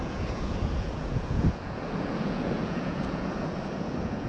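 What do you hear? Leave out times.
Wind buffeting the microphone over choppy open sea, with the steady wash of water around the kayak.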